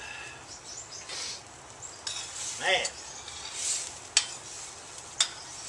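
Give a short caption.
A metal spoon stirs and scrapes shrimp and vegetables cooking in butter and stock in a skillet, which is sizzling.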